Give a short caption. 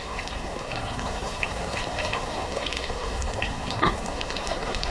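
Chicken deep-frying in hot oil in a cast-iron cauldron.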